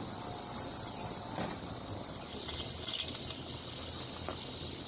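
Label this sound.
insects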